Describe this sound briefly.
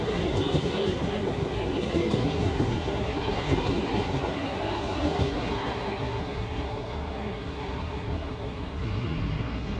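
Electric commuter train pulling away, its IGBT-VVVF inverter and traction motors whining and rising in pitch over the rumble of the cars; the car number marks it as an ex-JR 205-5000 series.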